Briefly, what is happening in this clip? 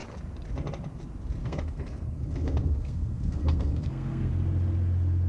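Loose sail cloth flapping and rustling on a sailboat as the sail is hoisted.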